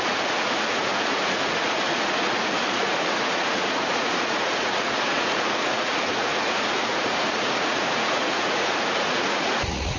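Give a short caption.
Fast, silty mountain river rushing over boulders: a steady, even rush of water.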